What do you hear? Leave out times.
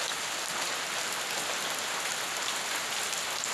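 Steady rain falling onto wet ground and puddles, a dense even patter of drops splashing.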